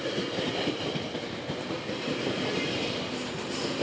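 GO Transit bilevel passenger coaches passing close by at speed: a steady loud rushing rumble with rapid clacking from the steel wheels on the rails, growing a little louder near the end.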